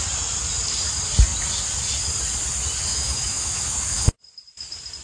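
Steady high-pitched chirring of insects over a low outdoor rumble, with a single loud thump about one and a half seconds in. Just after four seconds the sound cuts out abruptly, then the insect chirring comes back fainter.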